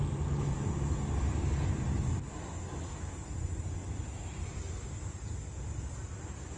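A steady low engine drone for about the first two and a half seconds, then it drops away, leaving a steady outdoor hiss.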